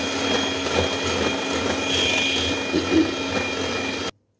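Electric hand mixer running steadily, its beaters whipping chocolate cream in a glass bowl. The motor whirs at a constant speed, then cuts off suddenly near the end.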